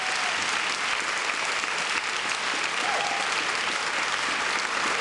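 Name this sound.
audience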